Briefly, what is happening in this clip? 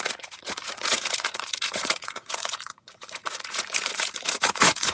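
Irregular rustling and crinkling of clothes being rummaged through and a shirt being pulled on, inside a car.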